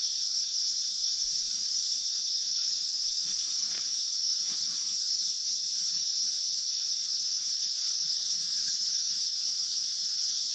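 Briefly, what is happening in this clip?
Steady high-pitched drone of an insect chorus.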